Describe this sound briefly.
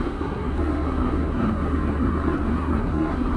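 Road and engine noise of a car driving, heard from inside the cabin, a steady rush that grows gradually louder as the car picks up speed.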